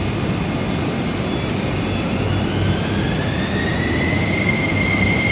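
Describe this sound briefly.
MTR East Rail Line electric multiple unit pulling out of an underground platform.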